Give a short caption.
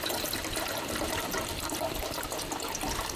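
A run of clicks and rustling handling noises.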